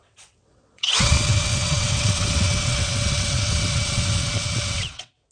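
Flex PD 2G 18.0-EC brushless cordless drill/driver running free at no load in second gear with Turbo engaged, at about 2,450 rpm. It gives a steady high motor whine for about four seconds, starting about a second in and cutting off near the end.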